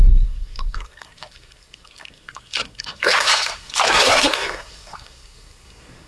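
Water splashing beside a boat as a released northern pike thrashes at the surface and dives: a low thump at the start, small drips and ticks, then two short splashes about three and four seconds in.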